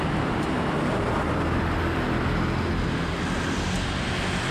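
Steady road traffic: motorbike and car engines running along a busy city street.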